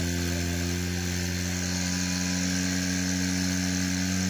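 Portable fire pump's engine running steadily at high revs, pumping water through the attack hoses.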